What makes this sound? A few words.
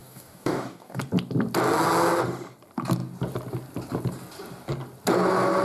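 stick blender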